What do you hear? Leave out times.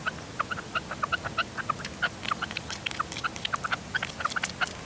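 Red-legged partridges calling at a decoy cage.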